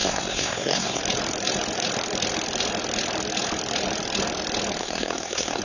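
Bicycle wheel spinning freely, its hub ticking rapidly and steadily over a high hiss.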